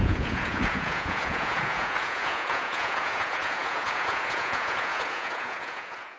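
A crowd applauding, a dense even clatter of clapping, with a low rumble under it in the first second. It fades out about six seconds in.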